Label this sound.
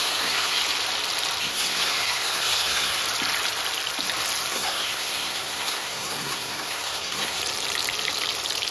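deep frying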